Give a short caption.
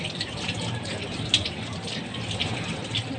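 Milkfish and bitter gourd paksiw simmering in an aluminium wok: a steady bubbling with a dense, irregular light crackle.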